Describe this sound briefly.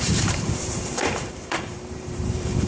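Shoulder straps and fabric of a Grip A-Series disc golf backpack being handled: rustling with a few sharp clicks and knocks.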